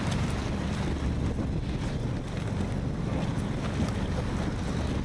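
Heavy wind buffeting the microphone on an inflatable speedboat running fast over choppy sea, with the rush of water and the boat under way beneath it.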